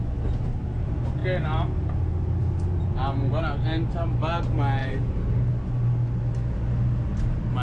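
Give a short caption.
Inside a moving sleeper bus: a steady low rumble of the engine and road.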